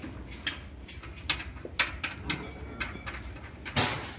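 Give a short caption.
Scattered light clicks and knocks.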